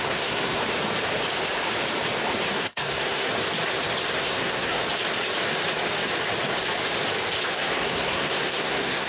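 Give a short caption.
Steady hiss of rushing water.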